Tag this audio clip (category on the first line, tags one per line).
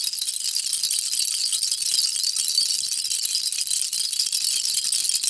Sound effects > Natural elements and explosions
beach
Shellphone
Shells
nature-sounds